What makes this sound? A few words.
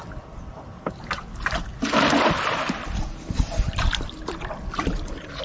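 cast net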